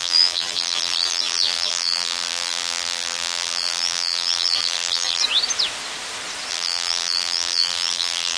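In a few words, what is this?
songbird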